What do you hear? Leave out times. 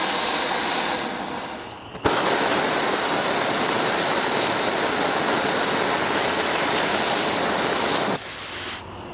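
Aerosol freeze spray hissing in long continuous blasts.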